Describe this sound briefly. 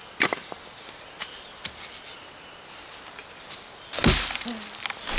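Firewood being chopped.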